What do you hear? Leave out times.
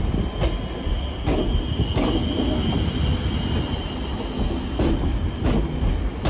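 Class 321 electric multiple unit running past along the platform: its wheels click over rail joints in a regular rhythm over a steady rumble, growing louder as the carriages go by.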